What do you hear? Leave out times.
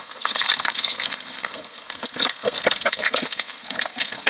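Irregular light clicks and ticks of a precision screwdriver turning small screws out of a plastic headset earcup, with the plastic shell being handled.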